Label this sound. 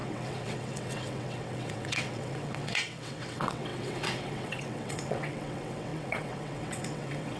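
keyboard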